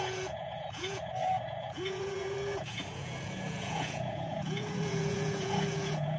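Electric motors of a radio-controlled Kobelco SK200 model excavator whining as the arm and bucket move, in several short runs. Each run starts with a quick rise in pitch and then holds a steady tone; the longest comes near the end, as the boom lifts.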